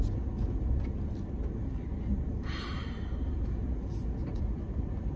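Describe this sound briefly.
Suzuki Jimny crawling slowly over loose rocks: a steady low rumble of engine and drivetrain.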